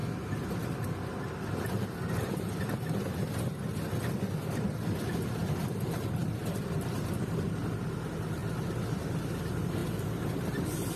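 Truck engine running steadily while driving, with road rumble, heard from inside the cab.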